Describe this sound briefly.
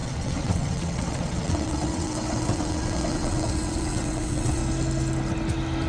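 Regional passenger train running past on the line below, its engine giving a steady low hum.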